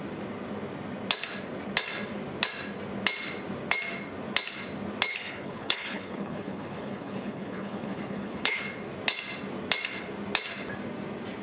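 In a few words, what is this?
forging hammer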